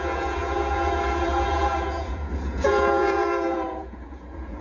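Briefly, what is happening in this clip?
Union Pacific diesel locomotive's multi-note air horn sounding for the grade crossing as the train approaches: a long, steady blast.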